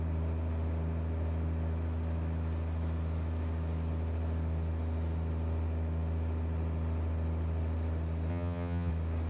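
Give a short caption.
Large sawmill band saw running steadily while it cuts through a big log: a constant low hum with a faint regular pulse.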